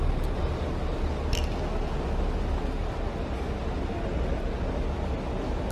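Steady low background noise of a room or open microphone, with one brief click about a second in.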